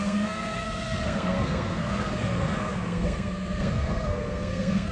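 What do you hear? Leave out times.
The four brushless motors and propellers of an iFlight Nazgul Evoque F5 FPV quadcopter whining in flight, the pitch wavering up and down with throttle.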